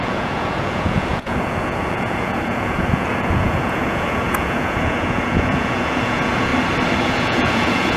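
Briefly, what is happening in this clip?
Israel Railways double-deck passenger train rolling close past, a steady rumble of wheels on rail with a steady hum.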